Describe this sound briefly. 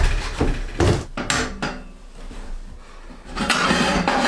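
Steel wood-burning stove being unpacked and handled: irregular metal clanks and knocks as its glass door is opened and parts inside are shifted, with longer stretches of rustling in between.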